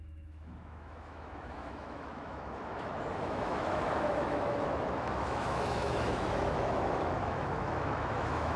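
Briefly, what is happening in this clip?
Motorway traffic.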